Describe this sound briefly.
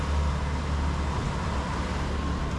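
Outboard motor on a small motorboat running steadily at cruising speed, a constant low drone under the rush of wind and wake.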